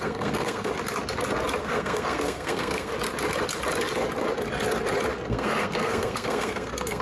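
Clear plastic blister tray crackling and crinkling as it is handled and pulled out of an action-figure box, a dense run of irregular crackles.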